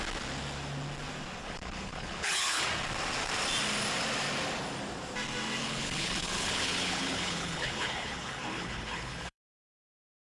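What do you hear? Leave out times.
A convoy of heavy trucks running past, their engines rumbling.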